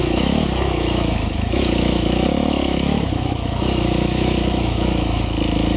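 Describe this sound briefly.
Dirt bike engine revving up and down over and over as it is ridden.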